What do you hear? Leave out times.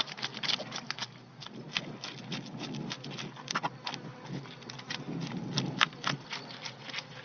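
Knife blade scraping the scales off a carp.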